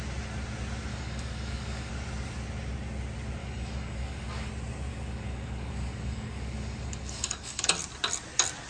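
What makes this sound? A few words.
machine hum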